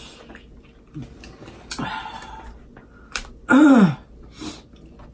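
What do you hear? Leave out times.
Eating at the table.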